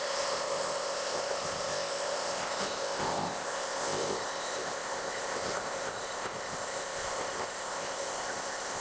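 Miyako 1800 W drum-type wet-and-dry vacuum cleaner running steadily with a constant motor whine, its wand brush sucking up scraps of shredded newspaper from a tile floor.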